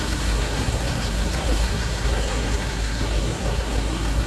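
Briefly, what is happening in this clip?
Ford Model TT's four-cylinder engine running steadily.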